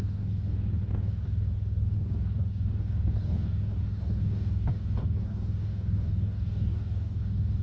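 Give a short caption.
Large cruiser motorcycle's engine running steadily at cruising speed, a constant low hum, with wind noise over the microphone.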